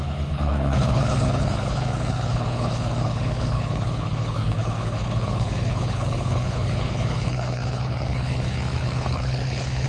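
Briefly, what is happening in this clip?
Diesel tractor engines running hard at full throttle under heavy pulling load in a tractor tug-of-war, with a steady deep pulsing drone.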